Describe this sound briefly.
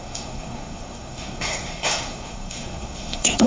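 Small tumbled agates being handled: faint scattered clicks and rubbing.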